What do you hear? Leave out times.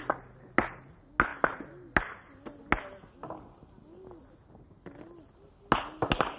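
Small hand hammer striking stone, a series of sharp ringing knocks in irregular runs as rock is broken into gravel by hand.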